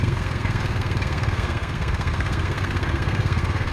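Motorbike engine running steadily with a rapid, even pulse, over street noise.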